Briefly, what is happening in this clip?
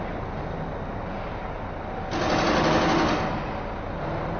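Cars being driven off a ferry across the metal loading ramp, heard as two bursts of clattering rattle.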